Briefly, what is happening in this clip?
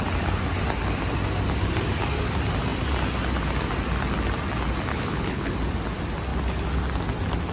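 Steady rain falling, an even hiss with a low, steady rumble underneath.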